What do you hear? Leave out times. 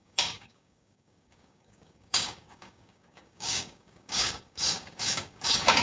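Metal scraping and rattling of a rusty ATV muffler and its mounting hardware being worked into place and bolted on: two short scrapes.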